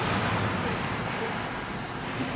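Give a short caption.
Ice hockey game in play in an indoor rink: a steady wash of skating and play noise.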